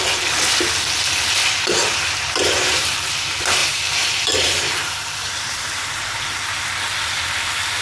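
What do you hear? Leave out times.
Dried meat and vegetables frying in a pan: a steady sizzle, with a metal spoon stirring and clinking against the pan.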